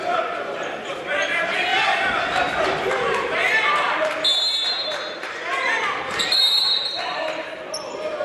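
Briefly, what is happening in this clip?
Basketball game in a gym: voices of players and spectators echoing in the hall, with a ball bouncing on the hardwood floor.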